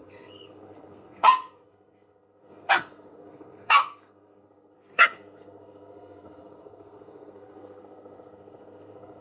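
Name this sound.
dog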